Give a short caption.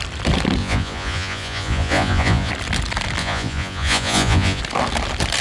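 Scattered crackles and crunches of ice on thickly iced surfaces during freezing rain.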